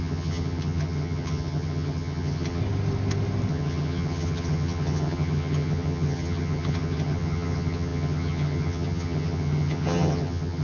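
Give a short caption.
A steady low machine hum, under scattered sharp metallic clicks and taps as pliers work a metal battery terminal clamp.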